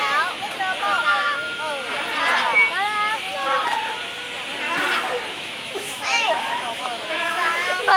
西貢海旁遊樂場 - 遊樂場百鳥鳴
傍晚時份，遊樂場好不熱鬧。
小孩結伴玩耍； 八哥樹上歌唱。
Sai Kung, Hong Kong, 16 September